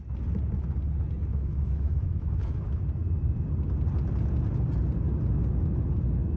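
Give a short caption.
Boeing 787-8 jet engines and airflow heard from inside the cabin, a steady low rumble through final approach and landing.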